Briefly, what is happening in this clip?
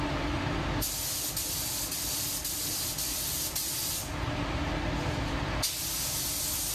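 Compressed-air paint spray gun hissing steadily as it lays on clear coat, set to about two bar. Three louder, deeper rushes of air break in.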